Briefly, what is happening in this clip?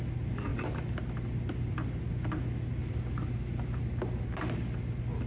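Irregular plastic clicks and knocks as a new cylindrical engine air filter is pushed and twisted into its plastic air-box housing. A steady low hum runs underneath.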